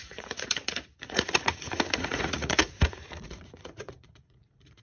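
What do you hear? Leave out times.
Clear plastic bag crinkling and rustling as an electric pencil sharpener is pulled out of it by hand, in four bursts with short pauses between.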